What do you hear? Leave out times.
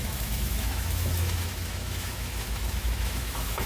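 Fried rice with peas and carrots frying in a metal pan while a wooden spoon stirs it, with scattered knocks of the spoon against the pan.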